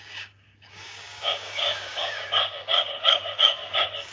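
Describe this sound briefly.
MGA Georgie robotic plush puppy panting through its built-in speaker: a short breath.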